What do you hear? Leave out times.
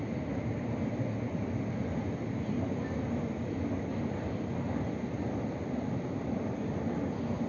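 81-717/714-series metro train running at steady speed, heard from on board: a continuous rumble of wheels and running gear on the rails.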